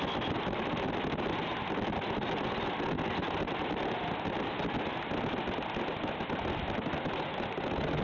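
Fireworks going off in a dense, continuous barrage, bursts and crackles so close together and loud that they blend into a steady rumble.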